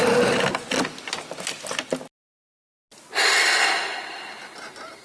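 A young woman's breathing: a breath with small clicks and rustles in the first two seconds, then one long, deep exhale about three seconds in that fades away, a nervous sigh to steady herself before playing the piano.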